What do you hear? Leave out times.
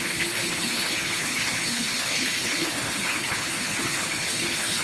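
CNC waterjet cutter's high-pressure jet cutting through a metal sheet: a loud, steady hiss.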